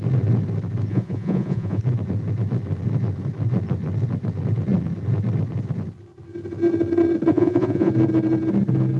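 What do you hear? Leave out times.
Audio return from an AN/TPS-25 ground surveillance radar, heard through its loudspeaker: a continuous rough, rapidly fluctuating noise with most of its weight low.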